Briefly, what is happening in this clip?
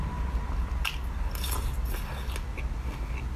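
Close-miked biting and chewing of a chocolate-coated treat.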